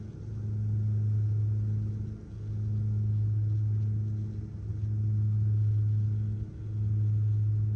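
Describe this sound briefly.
Twin Garrett TPE331 turboprop engines and propellers of a Dornier 228, heard from inside the cabin at takeoff.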